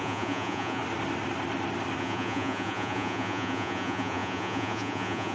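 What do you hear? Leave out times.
Band sawmill running steadily with no wood in the cut: its engine-driven blade and drive idle with a constant hum.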